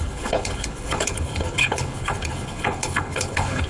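Scattered light clicks and taps, about a dozen at irregular intervals, from hands and tools working at an engine's throttle body.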